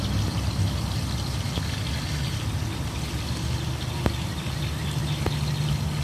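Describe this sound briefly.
Water trickling steadily onto grass, over a low steady hum, with a couple of faint clicks.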